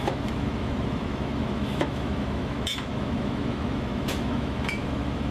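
Chef's knife knocking on a plastic cutting board as lemons are cut in half: about half a dozen sharp, irregular knocks over a steady hum of kitchen ventilation.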